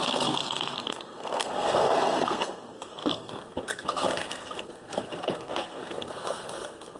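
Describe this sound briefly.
Froot Loops cereal poured from the box into a plastic bowl.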